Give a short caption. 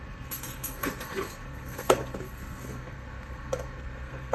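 Scattered clicks and knocks of a long screwdriver working the screws of a plastic miniature circuit breaker held on a wooden stool.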